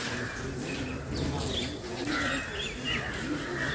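Birds chirping in the surrounding trees, with faint voices underneath and a brief click a little past two seconds in.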